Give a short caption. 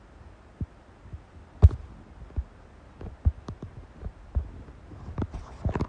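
Irregular low thumps and sharp clicks on the microphone, over a faint low rumble.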